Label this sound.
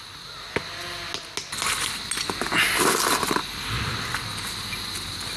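hatchet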